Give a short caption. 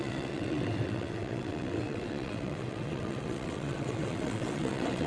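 Freight cars of a CSX intermodal train, stack cars and trailers on spine flatcars, rolling past close by on steel wheels: a loud, steady rail rumble with a constant hum running through it.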